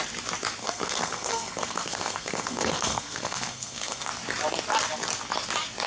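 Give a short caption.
Indistinct human voices talking in the background, mixed with frequent crinkling and clicking crackles.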